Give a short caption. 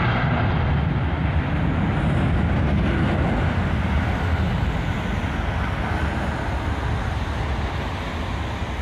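Boeing 737-700's CFM56-7B turbofan engines at takeoff thrust during the takeoff roll.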